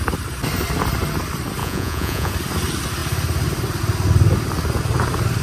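Motorcycle engine running while riding, a low steady engine note that swells briefly a little past halfway.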